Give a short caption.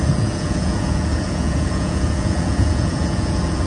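Steady low rumble of cabin noise inside an Embraer EMB145 regional jet while it sits before departure.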